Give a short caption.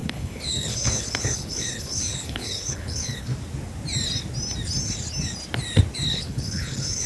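White-eye nestlings begging with rapid, high-pitched cheeps, short curving chirps repeated over and over.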